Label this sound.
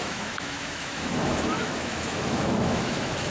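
thunder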